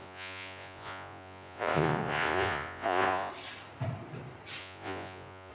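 Plastic vegetable crates being handled and set down on a concrete floor: a run of thuds and knocks, the loudest a little after the middle, with tomatoes shifting in between.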